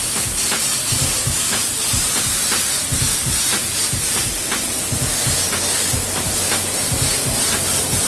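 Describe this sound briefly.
Airbrush spraying paint onto a t-shirt: a steady, continuous hiss of compressed air, unbroken throughout.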